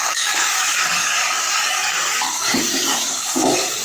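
Onion, capsicum and tomato sizzling steadily in a hot nonstick pan, with a slotted spatula stirring and scraping through it in the second half. A sharp tick comes about a third of a second in.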